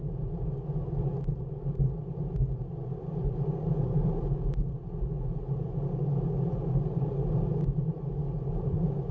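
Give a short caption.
Steady rush of wind buffeting a bicycle-mounted camera's microphone at about 23 mph, over the rumble of road-bike tyres on asphalt, with a few faint clicks from the bike scattered through it.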